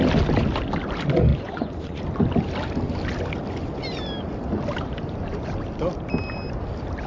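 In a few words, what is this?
kayak paddle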